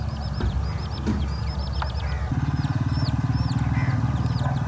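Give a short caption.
Domestic chicks peeping.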